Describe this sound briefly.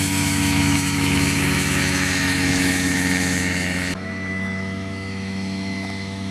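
Belite Dragon ultralight airplane's engine and propeller running during its takeoff roll, a steady drone with a high whine on top.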